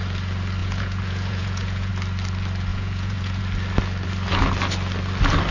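Freezing rain falling steadily, over a steady low hum. About four and a half seconds in come a few footsteps on icy snow.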